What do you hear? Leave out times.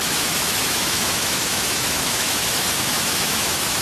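Rushing whitewater of a rocky mountain river: a loud, steady hiss of tumbling water.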